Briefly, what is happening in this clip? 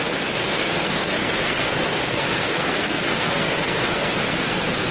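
Steady hiss of winter rain falling on snow and a wet deck railing.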